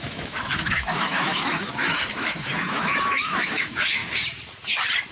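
Macaques screaming and shrieking as they fight and chase each other: a dense run of overlapping high, harsh screeches that swells about a second in and carries on to the end.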